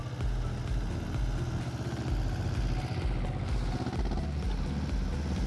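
Ursus C-330M tractor's two-cylinder diesel engine running steadily under load as its rotary mower cuts through raspberry canes.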